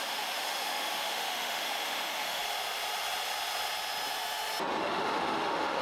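Power drill spinning an abrasive disc against a flat panel, a steady whirring. About four and a half seconds in it switches suddenly to the louder, steady hiss of a gas torch flame.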